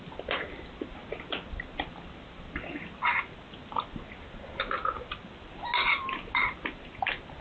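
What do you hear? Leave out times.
Mother cat eating from a bowl: faint, irregular smacking and chewing clicks throughout, with a few louder clicks scattered among them.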